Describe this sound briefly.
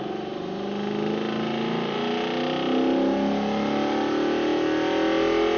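2013 Mustang GT's 5.0-litre Coyote V8, fitted with a cold air intake and 90 mm throttle body, idling with a few short revs.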